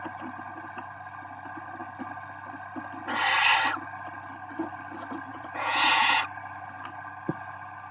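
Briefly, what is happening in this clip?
Barn owl chicks giving rasping, hissing snore calls.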